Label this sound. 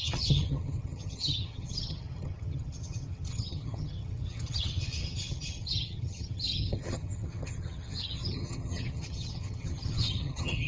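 quail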